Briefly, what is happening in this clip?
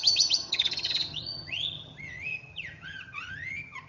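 Long-tailed shrike calling.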